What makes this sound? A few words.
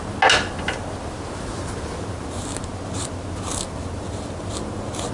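cloth wiping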